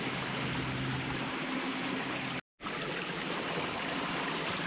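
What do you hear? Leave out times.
Small, shallow rocky creek running steadily over stones, a continuous babbling rush of water.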